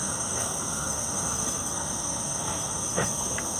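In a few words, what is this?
pig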